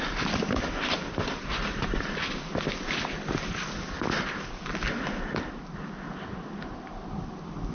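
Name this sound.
footsteps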